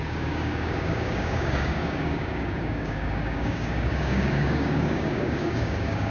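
Steady city street noise: a low rumble of motor traffic.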